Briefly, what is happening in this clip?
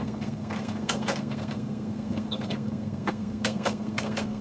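Quail chicks moving and pecking in straw bedding: faint, scattered taps and rustles.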